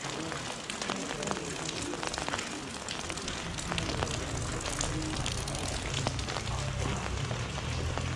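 Light rain pattering on an umbrella and the wet street, a steady hiss scattered with many small sharp drop ticks. A low steady hum comes in over the last few seconds.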